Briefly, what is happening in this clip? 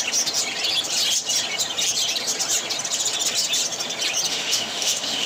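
A flock of budgerigars chattering and warbling all at once: a dense, unbroken stream of high chirps and squeaks.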